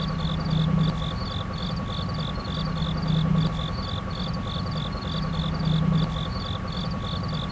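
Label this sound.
insect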